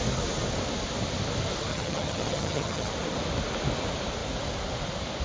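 Sea surf breaking over rocks below a cliff: a steady, unbroken wash of noise.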